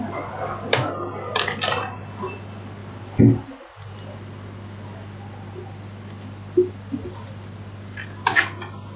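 Scattered computer mouse clicks: a cluster about one to two seconds in and another near the end, with a louder low thump about three and a half seconds in. A faint steady hum lies underneath.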